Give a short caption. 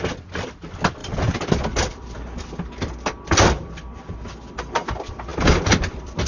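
DeWalt DW735 planer on a rolling mobile base being pushed over deck boards and through a doorway: a string of knocks, rattles and thunks.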